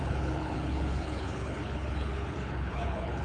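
A steady low rumble of background noise, with faint voices in the background.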